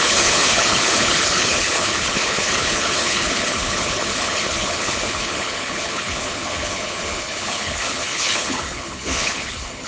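Hot ghee-roasted semolina hissing and sizzling as water is poured into the pot, the steam hiss steady and slowly dying down. Spatula strokes scrape and stir through the mixture near the end.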